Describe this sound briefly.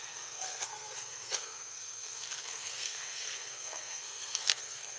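A steady, high-pitched insect drone, with a few sharp clicks.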